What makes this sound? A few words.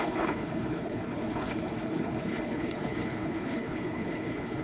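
room hum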